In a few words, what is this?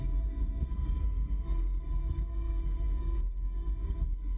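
car engine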